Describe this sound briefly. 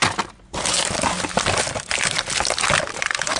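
Cardboard toy boxes being torn open by hand and plastic packaging crinkled.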